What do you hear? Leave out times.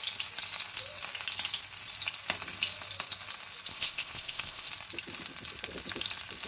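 Battered prawn pakoras deep-frying in hot oil in a pan: a steady, dense crackling sizzle that grows a little louder later as more pieces go into the oil.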